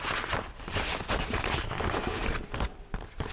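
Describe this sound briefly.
Paper rustling, with irregular light clicks and taps, as a trimmed paper piece is handled and slid into a handmade envelope.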